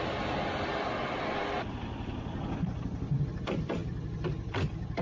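A John Deere tractor running steadily. After a cut about two seconds in, the tractor idles with a low rumble while a hand slaps its dust-caked mesh side screen, giving several sharp knocks near the end.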